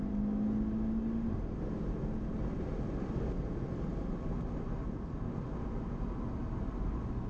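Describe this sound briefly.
A car's engine and tyre noise are heard from inside the cabin as the car is driven around a race track.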